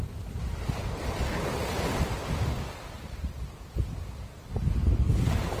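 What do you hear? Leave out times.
Wind buffeting the microphone.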